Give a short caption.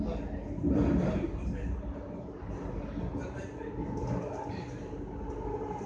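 Interior sound of an SMRT C751B metro train running through a tunnel: a continuous rumble of wheels on rail.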